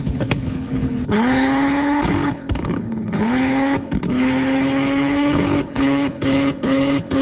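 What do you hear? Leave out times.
Infiniti G37's 3.7-litre V6 through an aftermarket exhaust.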